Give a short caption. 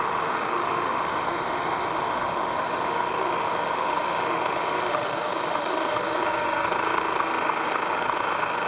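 TVR1A twin-cylinder model steam engine running steadily under steam from its boiler, a continuous mechanical running sound with hiss, its pitch shifting slightly a couple of times.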